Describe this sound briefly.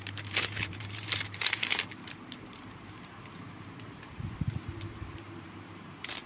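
Plastic 3x3 speedcube being turned by hand.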